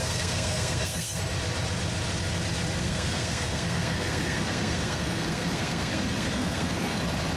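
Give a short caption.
Union Pacific freight train passing close by at speed.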